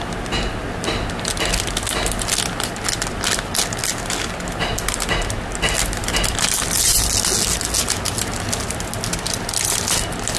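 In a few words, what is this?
candy wrapper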